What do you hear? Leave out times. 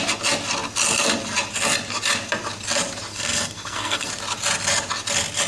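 A narrow-tipped Japanese kuri kogatana carving knife paring the handle of a wooden kuksa cup: a quick, irregular run of short dry scraping cuts.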